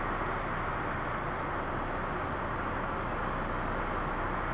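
DAF CF lorry's diesel engine running steadily at low revs, heard from inside the cab as the truck creeps forward while manoeuvring; an even drone with a low hum underneath.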